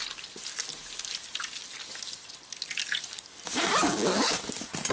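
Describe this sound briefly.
A wooden spatula scraping and stirring scrambled eggs in a cast-iron skillet, heard as a series of soft, short scrapes.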